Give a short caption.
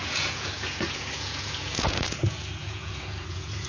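Handling sounds from a hand working through the artificial plants of a vivarium.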